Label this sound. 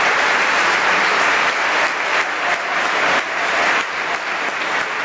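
crowd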